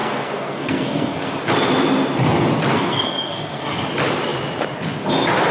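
Squash rally: the rubber ball struck by rackets and smacking off the court walls, a sharp impact every second or so with a hall-like echo, the loudest near the end. Short high squeaks from shoes on the wooden court floor come between the shots.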